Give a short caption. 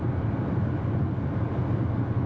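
Steady road and tyre noise with engine hum inside a car's cabin while driving at freeway speed, a low, even rumble that does not change.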